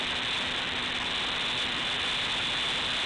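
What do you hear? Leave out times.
Steady, unchanging drone and hiss from on board a flying FPV aircraft: its motor and propeller running at constant speed with wind rush, over a steady hum.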